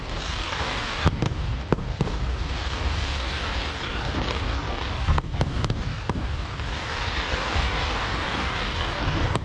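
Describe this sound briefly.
Aerial fireworks bursting.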